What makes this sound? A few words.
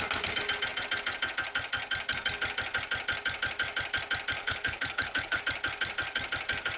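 diesel engine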